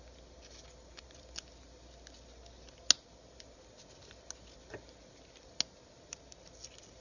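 Scattered small clicks and taps of metal parts being handled as thin vanes are fitted back into the slots of a Rodac air drill's motor rotor. The sharpest click comes about three seconds in.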